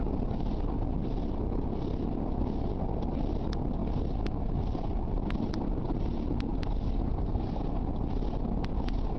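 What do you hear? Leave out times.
Narrow-gauge steam train running, heard from aboard.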